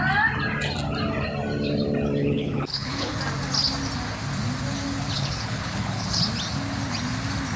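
Birds chirping over a steady outdoor hiss, with short high chirps scattered through; the background changes abruptly about two and a half seconds in.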